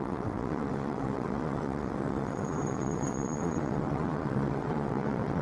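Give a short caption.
Škoda 30T ForCity Plus tram running along the track close by.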